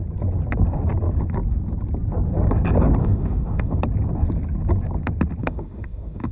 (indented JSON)
{
  "title": "stump tree, Vyzuonos, Lithuania",
  "date": "2019-09-23 17:20:00",
  "description": "dead tree listening with contact mics",
  "latitude": "55.58",
  "longitude": "25.47",
  "altitude": "111",
  "timezone": "Europe/Vilnius"
}